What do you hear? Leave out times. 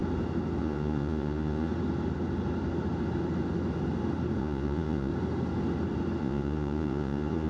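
Cabin noise inside a Bombardier Dash 8-400 turboprop airliner in flight: the propellers and engines give a steady, unchanging drone with a strong low hum.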